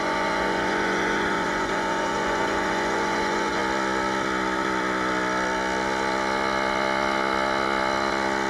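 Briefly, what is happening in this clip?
Jawa 20 Pionýr moped's 50 cc two-stroke single-cylinder engine running as it is ridden.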